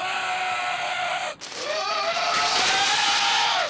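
Screaming on a horror-film soundtrack: two long, wavering cries, the second starting about one and a half seconds in.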